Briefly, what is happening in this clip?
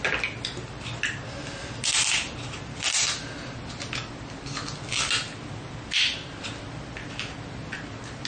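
Close-up eating sounds of a snow crab and lobster seafood boil: chewing, with scattered sharp clicks and cracks of crab shell being broken.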